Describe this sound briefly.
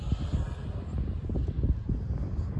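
Wind buffeting the microphone: a gusty low rumble that swells and dips unevenly.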